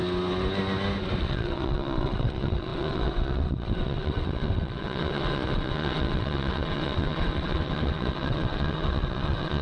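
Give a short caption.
A 1992 Aprilia Classic 50 moped's small two-stroke engine under way.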